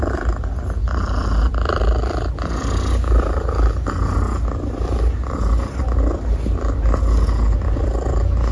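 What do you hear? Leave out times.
Domestic tabby cat purring loudly and steadily while being stroked on the head, chin and back.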